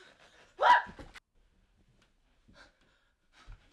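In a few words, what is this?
gasp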